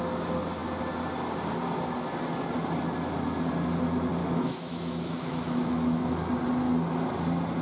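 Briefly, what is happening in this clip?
ScotRail Class 170 Turbostar diesel multiple unit pulling away along the platform.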